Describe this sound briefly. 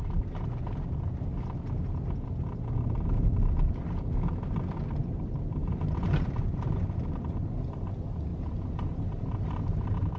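Car's engine and tyres heard from inside the cabin while driving slowly along a winding road: a steady low rumble, with a few small knocks.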